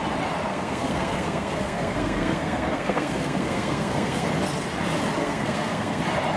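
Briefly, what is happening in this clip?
DB Cargo Class 66 diesel locomotive, with its two-stroke V12 engine, passing at speed on a container freight train.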